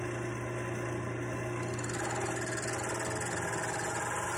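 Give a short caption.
Wood lathe running with a steady motor hum while a hand-held turning tool cuts a spinning wooden dowel.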